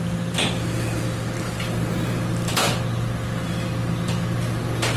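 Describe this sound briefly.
A steady low hum.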